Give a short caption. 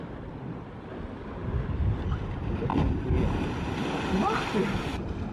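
A cliff diver hitting the sea from high up.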